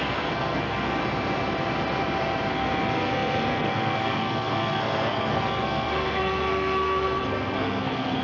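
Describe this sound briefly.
Hydraulic pump and electric motor of a 1982 LVD 750-ton hydraulic press brake running steadily: an even mechanical drone with several whining tones, some of which come and go.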